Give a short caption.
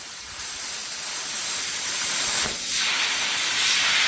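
Everlast PowerPlasma 82i plasma cutter at 20 amps and 70 psi, piercing and cutting thin sheet steel.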